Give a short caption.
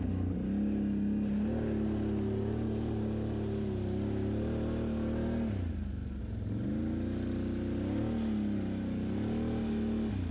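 Can-Am Outlander XMR 850 ATV's V-twin engine running as it is ridden, its revs rising and falling again and again as the throttle is worked.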